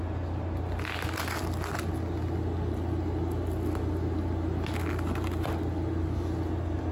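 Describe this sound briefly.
Plastic wrap crinkling and tearing in short irregular bursts, with a few sharp clicks, as a tray-packed raw beef steak is unwrapped, over a steady low hum.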